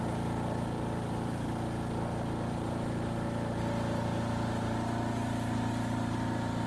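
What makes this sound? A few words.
pressure washer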